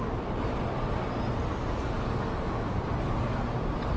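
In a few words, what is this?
car horn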